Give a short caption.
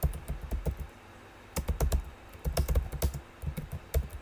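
Computer keyboard being typed on at an ordinary copy-typing pace.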